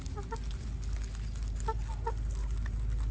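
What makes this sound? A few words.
chicken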